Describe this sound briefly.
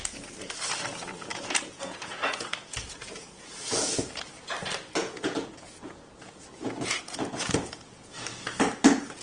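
A sheet of paper being handled and creased by hand while a paper airplane is folded: irregular rustles and crinkles with a few small taps.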